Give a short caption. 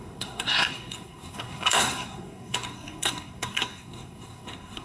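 Unpacking an LED wall lamp: bubble wrap and plastic crinkling, with scattered knocks and clinks from the lamp's body and metal mounting plate being handled.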